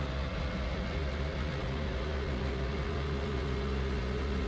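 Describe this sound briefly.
Land speed race car running at speed on the salt, heard from inside the cockpit: a loud, steady mix of engine and wind noise.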